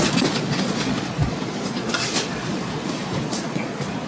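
A shoulder bag with a metal chain strap tossed onto a bed, its hardware clicking twice as it lands, followed by a few faint footsteps.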